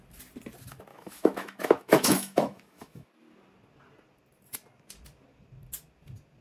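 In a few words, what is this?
packaging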